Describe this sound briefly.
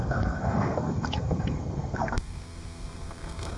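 Handling noise aboard a plastic fishing kayak: rustling and a few sharp clicks as a small caught fish is held and unhooked in gloved hands.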